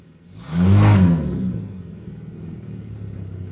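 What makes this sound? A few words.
truck engine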